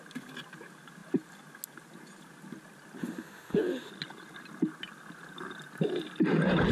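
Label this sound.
scuba bubbles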